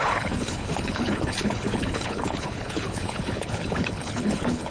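Several horses' hooves clip-clopping at a walk, an irregular patter of hoof clicks, with a short breathy rush of noise right at the start.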